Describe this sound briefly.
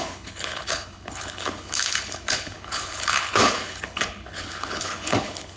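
Slime with foam beads and glitter being kneaded and stretched by hand.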